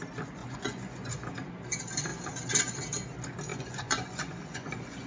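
A utensil stirring a simmering liquid dressing in a small stainless steel saucepan, with light scraping and ticking against the pan. A louder clink comes a little under three seconds in.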